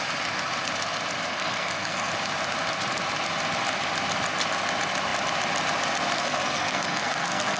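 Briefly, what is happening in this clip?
John Deere 6930 tractor's six-cylinder engine running steadily as it drives the PTO of a Richard Western muck spreader, with the spreader's rear beaters throwing muck.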